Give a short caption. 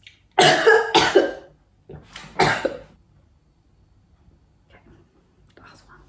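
A woman coughing.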